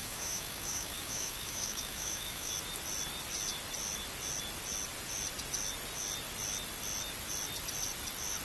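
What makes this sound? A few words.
insects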